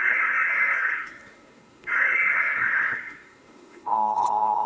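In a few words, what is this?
emergency alert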